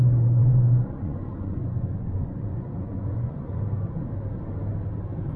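Inside the cabin of a 2010 Kia Optima with its 2.0-litre four-cylinder engine, on the move: a strong steady engine drone drops away suddenly about half a second in. After that comes a quieter, lower engine hum over road and tyre noise.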